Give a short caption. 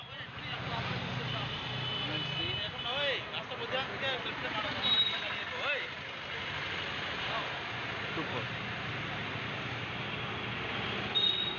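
Porsche Boxster's power-operated soft top folding open, a steady mechanical hum.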